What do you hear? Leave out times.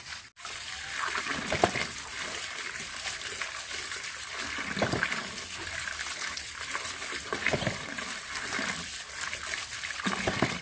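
Water splashing and trickling.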